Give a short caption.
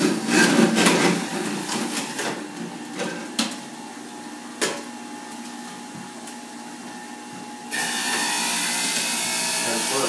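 Electric juicer running with a steady motor whine while produce is pressed down its feed chute with the pusher.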